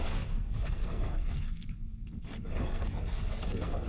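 A hooked fish thrashing and splashing at the water's surface beside the boat as it is brought in to be landed, with the splashing strongest in the first second or so and then fading. A steady low rumble of wind on the microphone runs under it.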